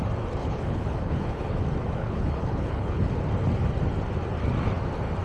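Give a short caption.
Steady wind rush and road noise from a moving motor scooter, the wind buffeting the microphone over the scooter's running.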